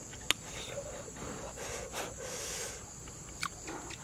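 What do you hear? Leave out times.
Close-up eating sounds: sharp mouth clicks and smacks while chewing fish. Several loud hissing breaths through pursed lips.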